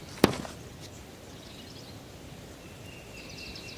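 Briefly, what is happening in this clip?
Metal tin cans clinking and knocking together as they are handled and set down.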